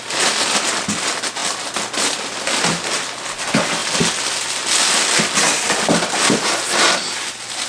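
Packaging crinkling and rustling as a jersey is dug out of a cardboard shipping box by hand, with a few short knocks in between.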